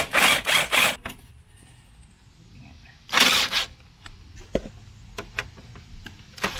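Socket ratchet clicking in short bursts as a bolt is undone: about four quick bursts about half a second in, one near the middle and a couple more near the end, with a few light ticks between.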